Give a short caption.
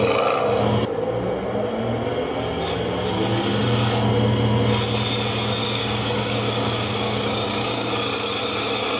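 Wood lathe running with a steady hum while a hand-held turning tool cuts into a spinning blank of green arbutus, a dense wood: a continuous scraping hiss of shavings coming off. The cutting lets up briefly several times as the tool is lifted and set again.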